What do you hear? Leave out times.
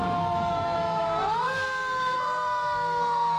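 Antique fire engine's siren wailing.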